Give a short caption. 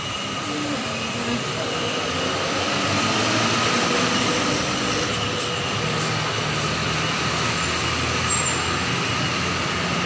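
Steady street traffic rumble from passing motor vehicles.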